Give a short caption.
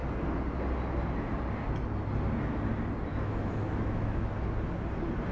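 Steady road-traffic noise, a continuous low hum with no breaks.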